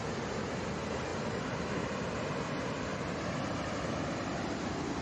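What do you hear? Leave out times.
Steady, loud rush of flowing water, even and unbroken throughout.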